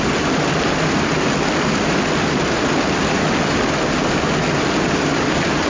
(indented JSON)
{
  "title": "Chencuokeng River, Sanzhi Dist., New Taipei City - Stream",
  "date": "2012-06-25 12:19:00",
  "description": "Stream, Beside streams, Traffic Sound\nZoom H4n+Rode NT4 ( soundmap 20120625-32)",
  "latitude": "25.25",
  "longitude": "121.52",
  "altitude": "96",
  "timezone": "Asia/Taipei"
}